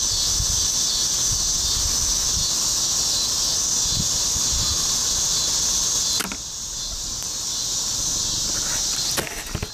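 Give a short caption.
Steady high-pitched chorus of summer insects, with low rumble from camera handling underneath.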